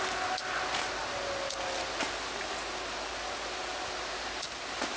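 Sharp, separate snaps of a sickle cutting and trimming the thick stalks and leaves of a harvested cauliflower, about six cuts, over a steady background hiss.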